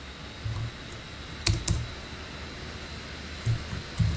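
Computer keyboard keystrokes: a few scattered key clicks, with two sharper ones about one and a half seconds in and a quick run of presses near the end.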